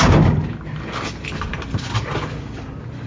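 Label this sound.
truck chassis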